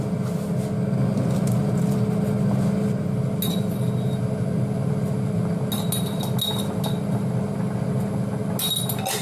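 Metal spoon clinking against a small glass jar several times while powdered seasoning is scooped out. A steady low hum runs underneath.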